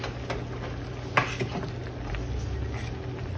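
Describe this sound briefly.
Soy-and-sake sauce simmering in a cast iron skillet, bubbling softly over a steady low hum, with scattered splats and clicks as sliced vegetables drop into the pan and are moved around with metal tongs.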